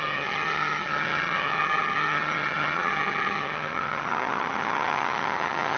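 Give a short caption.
German two-tone fire service sirens (Martinshorn) sounding on emergency vehicles, their high and low notes alternating in a steady rhythm.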